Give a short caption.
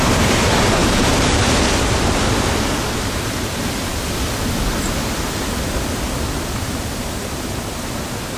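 Sea surf breaking on the beach, mixed with wind buffeting the microphone.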